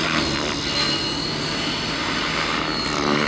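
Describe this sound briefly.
600-size electric radio-controlled helicopter in flight: a steady high motor and gear whine over the low hum of the spinning rotor, with a few brief louder swells as it manoeuvres.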